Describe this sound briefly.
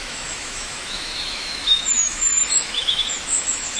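Small birds chirping and trilling again and again, in short high-pitched phrases over a steady background hiss.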